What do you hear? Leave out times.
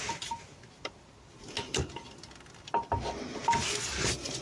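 Irregular clinks, taps and scrapes of hand tools and a gloved hand working on metal and rubber parts in a car's engine bay, in uneven bursts with short quiet gaps.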